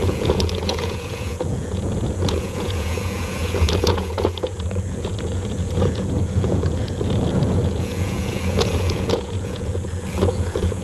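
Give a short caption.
Wind rushing over an action camera's microphone while riding a mountain bike along a dirt trail, with a steady low rumble of tyres on the ground and frequent small clicks and rattles from the bike over bumps.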